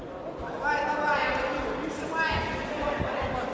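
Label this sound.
shouting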